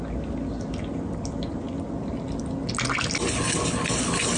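Thick jaggery syrup pouring faintly into flour in a stainless steel bowl, then from about three seconds in, a metal utensil stirring and scraping the flour and syrup against the bowl, with small clicks.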